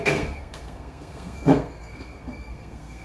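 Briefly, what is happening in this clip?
Knocks and clicks of things being handled on a workbench, about five separate sharp knocks.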